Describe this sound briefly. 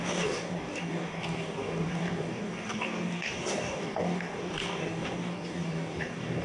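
Close-up mouth sounds of eating rice with the fingers: chewing and lip smacking, with scattered short, sharp wet clicks.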